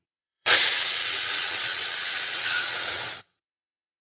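A burst of loud, steady hiss, strongest in the high range, starting suddenly under a second in and cutting off just as suddenly after nearly three seconds.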